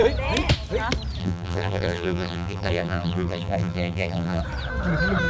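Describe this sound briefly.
Free-roaming chickens clucking and calling.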